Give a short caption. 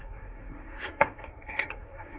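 Packaging being opened by hand: small box and wrapping rustling, scratching and clicking.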